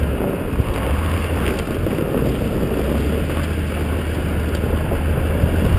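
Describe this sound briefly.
2002 Chevrolet Silverado's 6.6-litre Duramax V8 turbo-diesel idling with a steady low hum, with a few sharp clicks and knocks as the side-mounted camera is handled.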